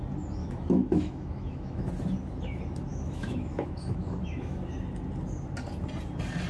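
A cardboard box set down on a table with two knocks about a second in, followed by faint rustling as a ribbon tied around it is undone.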